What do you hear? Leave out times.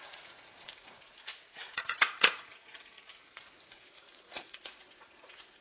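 Whiting fillets frying in shallow oil in a skillet, a steady faint sizzle and crackle, with a fork clicking against a glass bowl of egg wash.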